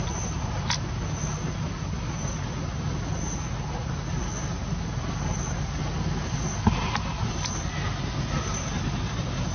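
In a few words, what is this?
insects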